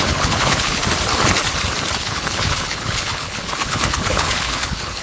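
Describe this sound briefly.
Wind buffeting the microphone on the open deck of a moving tour boat, over a steady rushing noise of water and the boat under way.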